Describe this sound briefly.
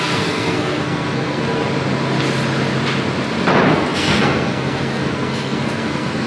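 Steady low mechanical hum of room machinery.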